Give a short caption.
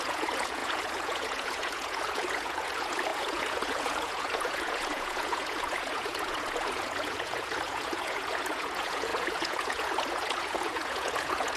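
Steady rushing water with an even hiss and no clear surges.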